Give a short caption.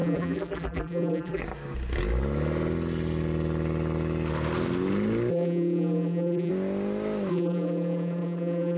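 Mini John Cooper Works' turbocharged four-cylinder through a JCW Pro sports exhaust, accelerating hard in several passes: the revs climb and drop back at each upshift, with sharp pops and crackles from the exhaust between pulls.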